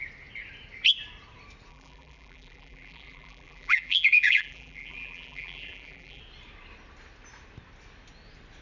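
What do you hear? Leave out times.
Red-whiskered bulbul singing.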